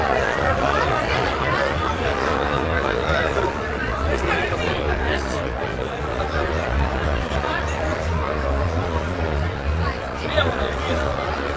Poštna ulica, Maribor - night street
Maribor, Slovenia, 27 June